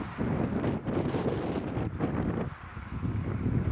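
Wind buffeting the microphone in uneven gusts, strongest in the low end.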